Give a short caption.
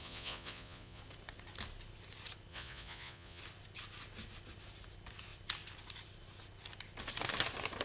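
Blue tape being pulled off the roll, torn and pressed down onto cardboard and paper, with paper rustling.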